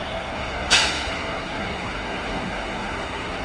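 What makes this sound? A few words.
electric locomotive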